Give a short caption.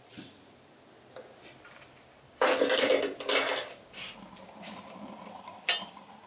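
Clinks and knocks of a glass teapot and crockery being handled.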